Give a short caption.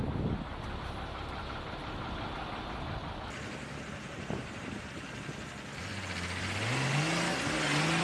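Motorcycle engine accelerating through the gears.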